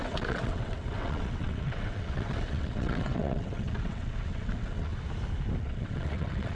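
Heavy wind buffeting the camera's microphone, with rumble from a mountain bike's tyres running fast over a dirt trail. Near the end comes a short whooping shout that rises and falls in pitch.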